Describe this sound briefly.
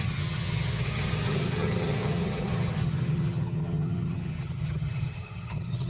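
Competition off-road 4x4 truck's engine revving hard, the revs rising and falling again and again as it drives through a creek crossing and climbs a bush track, passing close by.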